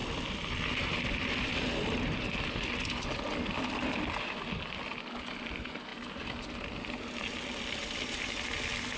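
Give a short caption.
Mountain bike ridden along a singletrack trail: steady wind noise on the microphone, tyres rumbling over rough ground and the bike rattling on bumps.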